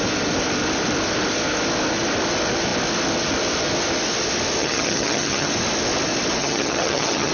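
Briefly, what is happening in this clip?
DL2 motor draisine travelling along the rails, its engine running steadily and loudly under way, with the continuous running noise of the ride.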